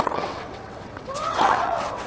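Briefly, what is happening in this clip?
Tennis rally.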